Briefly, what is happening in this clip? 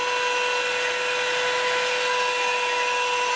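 Belt sander, clamped upside down in a vise, running at a steady whine while a scythe blade is ground against its sanding belt to set the blade's primary edge.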